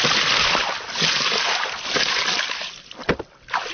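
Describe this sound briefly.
Water splashing and sloshing as a plastic toy dump truck is dunked and rinsed in shallow muddy water.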